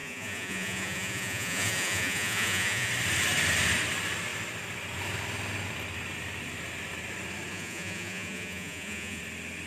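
A motor vehicle passing by: a rushing noise that swells to a peak about three and a half seconds in and then fades, over a low engine hum.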